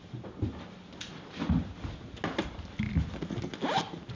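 Handling noises: rustling, several short zip-like strokes and a few light knocks, as of a handbag being handled and zipped.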